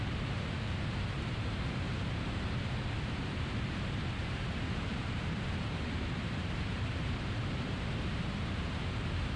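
Steady rushing noise of a Piper Archer in cruise flight, engine and airflow blended into an even hiss with no distinct engine note.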